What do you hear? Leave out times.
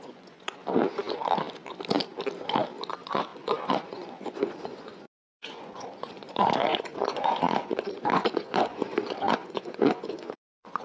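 Close-miked ASMR eating sounds.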